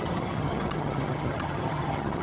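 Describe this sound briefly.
A basketball being dribbled on an outdoor hard court.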